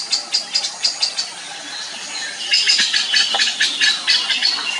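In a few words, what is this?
babbler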